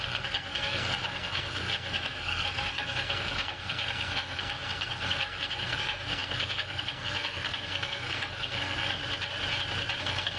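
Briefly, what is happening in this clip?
Antique Rockford lathe running steadily while a lathe tool faces off a spinning steel flat bar.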